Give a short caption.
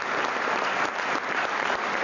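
An audience applauding steadily: many people clapping at once in a hall.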